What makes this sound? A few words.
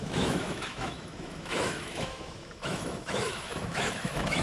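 RC truck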